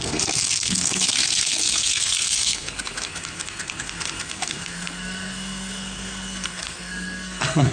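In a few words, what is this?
bath water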